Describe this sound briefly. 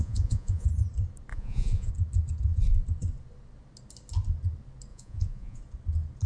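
Typing on a computer keyboard: uneven runs of keystrokes with short pauses between them.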